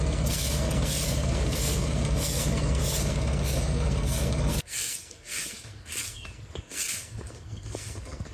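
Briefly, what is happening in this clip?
Tractor engine running steadily at idle.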